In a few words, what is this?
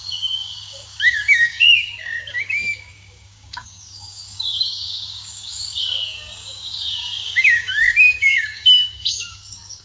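bird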